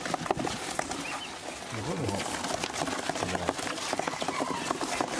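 Cardboard box rustling and scraping with a dense run of small clicks and scratches, as a hand gropes inside it among live quail to catch one.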